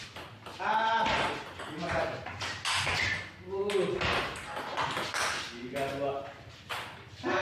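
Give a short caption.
Table tennis ball clicking off paddles and the table in quick back-and-forth rallies, with short pauses between points.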